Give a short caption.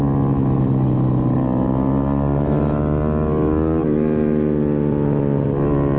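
A 150cc single-cylinder sport bike engine heard from an onboard camera at racing speed. Its pitch climbs as it accelerates and drops sharply when the throttle is closed for the corners, several times over. Wind buffets the microphone throughout.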